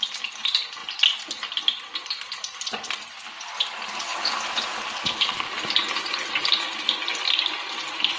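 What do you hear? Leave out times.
Batter-coated fish pieces deep-frying in hot oil in a kadai, a steady sizzle full of small crackling pops.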